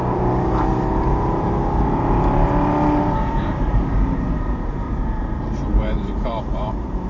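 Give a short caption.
Aston Martin V8 Vantage N400 roadster's V8 engine under way, its note rising and falling with throttle and gear changes.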